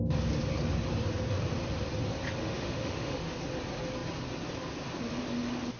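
A steady low rumble with a hiss over it, which starts suddenly about half a second in and cuts off near the end. A low drone fades slowly underneath.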